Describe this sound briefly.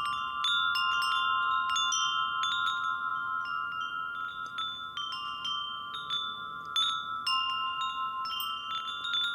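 Wind chimes ringing, many struck tones overlapping and sustaining.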